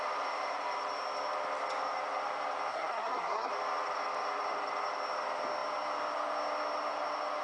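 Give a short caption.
Hoover Quattro Powerjet AE140 front-loading washing machine spinning at high speed on its fast spin, a loud steady roar with a few constant whining tones. The noise comes from broken drum bearings.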